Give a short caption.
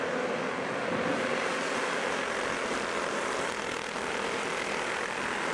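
A pack of quarter midget race cars' small single-cylinder engines running together as they circle the track, a steady loud buzz with no break.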